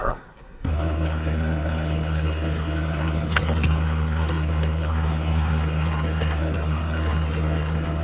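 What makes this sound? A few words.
boat motor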